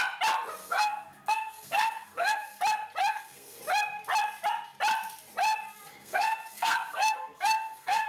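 Cavalier King Charles Spaniel barking without pause, about two sharp barks a second, in alarm at a small toy car that frightens her.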